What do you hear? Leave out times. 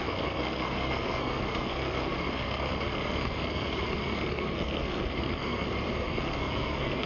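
Ninja racing kart's engine running hard and steadily at racing speed, heard from the onboard camera inside the kart's cage, with no pauses or big changes in pitch.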